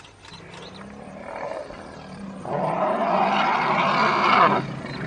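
African elephants calling: a low steady rumble, then a loud harsh roar from about two and a half seconds in that lasts about two seconds and stops sharply.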